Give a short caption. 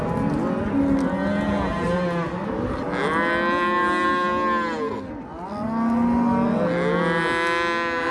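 A herd of cattle, cows and calves, mooing without a break, many calls overlapping one another.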